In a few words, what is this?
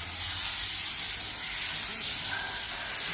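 hiss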